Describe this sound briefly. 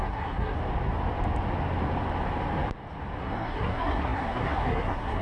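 A car driving along a rough dirt road: steady engine and tyre rumble picked up by a camera mounted on the outside of the car.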